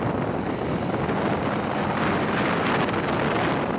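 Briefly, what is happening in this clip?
Quad bike (ATV) engine running steadily while riding along, with wind buffeting the microphone.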